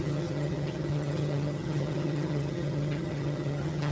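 Room tone: a steady low hum with no distinct events.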